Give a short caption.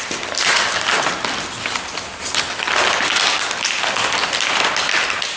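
Stiff fabric covering skin of an ultralight's vertical stabilizer rustling and crinkling as it is lifted and handled on its tube frame, with scattered light taps and clicks.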